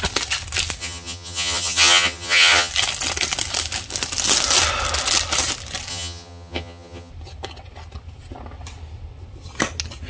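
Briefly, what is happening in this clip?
A trading-card booster pack being torn open and its wrapper crinkled.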